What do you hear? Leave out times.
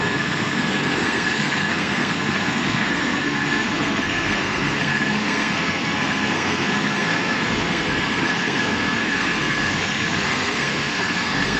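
Golden Boat T12 touchless car wash machine running over a car: a loud, steady rushing noise with a thin, steady high whine running through it.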